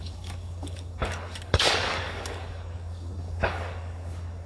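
A shotgun fires at a clay target about two seconds in: a sharp report with a long echo trailing off. A softer knock comes just before it, and a second, weaker shot about two seconds later.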